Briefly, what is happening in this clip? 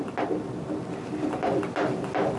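Marker writing on a whiteboard.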